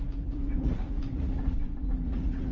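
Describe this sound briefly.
Alexander Dennis Enviro 200 single-deck bus heard from inside the passenger cabin while under way.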